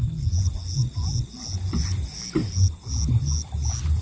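Cricket chirping steadily at about three high-pitched chirps a second, over an irregular low rumble.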